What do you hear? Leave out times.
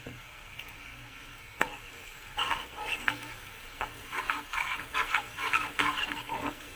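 Ground ginger and black pepper frying in ghee in a steel saucepan: a steady sizzle.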